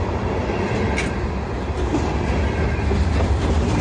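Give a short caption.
Open-top hopper cars of a freight train rolling past close by: a steady low rumble of wheels on rail with scattered sharp clicks and clanks as the wheels cross rail joints.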